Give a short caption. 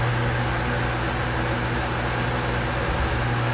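A steady machine hum with a strong low tone and a few fainter steady tones above it, over an even hiss, unchanging throughout.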